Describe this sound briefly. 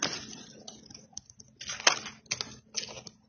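Dry grass, twigs and leaf litter crackling and rustling close to the microphone as someone moves through brush, with scattered sharp snaps.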